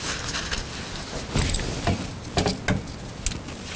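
Hand-work noise at the driveshaft seal housing of a Yamaha outboard lower unit: a cloth rubbing and scraping as the seal bore is wiped clean of corrosion, with a handful of light clicks and knocks in the second half.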